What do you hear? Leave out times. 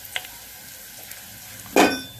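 A wooden spatula stirring and scraping onions and chili powder around the bottom of an electric cooker's pot. A few light knocks come first.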